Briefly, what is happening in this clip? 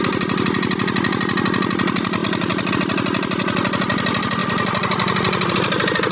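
Single-cylinder diesel engine of a two-wheel walking tractor running steadily under load as it tries to drive a loaded trailer out of mud.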